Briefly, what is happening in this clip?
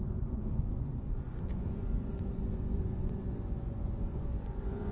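VW MK6 GTI's 2.0-litre turbocharged four-cylinder breathing through an AWE Tuning stainless turbo-back exhaust.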